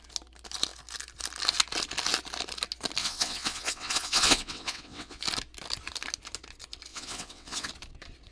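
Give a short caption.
A trading card pack's wrapper being torn open and crinkled by hand.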